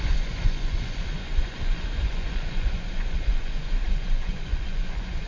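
Steady wind rumble on the microphone over the wash of breaking surf.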